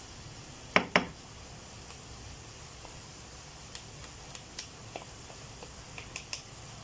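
Cooking utensils (a slotted turner and a wooden spatula) clacking against each other and the frying pan while tossing a stir-fry. There are two sharp knocks about a second in, then a run of lighter taps later on.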